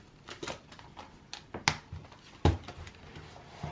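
Handling of a ring binder with plastic cash pockets: a scatter of light plastic clicks and taps, with a sharper click just before halfway and a louder knock about two-thirds of the way in.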